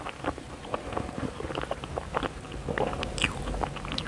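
Close-miked chewing of a mouthful of chocolate cake with ice cream: faint, irregular mouth clicks.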